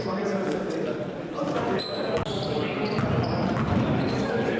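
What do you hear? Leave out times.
Live game sound on a hardwood basketball court: a basketball bouncing as it is dribbled, with players' voices, in a large gym.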